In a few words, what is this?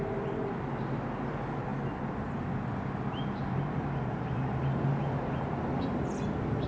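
engine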